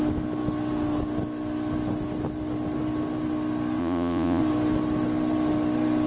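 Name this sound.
boat motor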